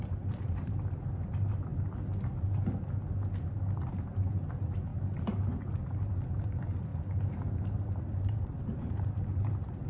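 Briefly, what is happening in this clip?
Coconut-cream sauce with crabs and prawns simmering and bubbling in a pan, with a wooden spatula stirring and scraping through it in the first part.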